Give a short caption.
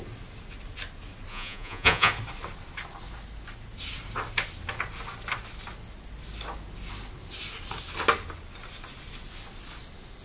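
Sheets of printer paper rustling and sliding on a cutting mat as they are handled, with a few sharp knocks.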